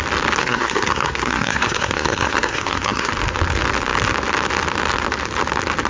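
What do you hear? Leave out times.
Steady rain falling, an even hiss with a few soft low thumps now and then.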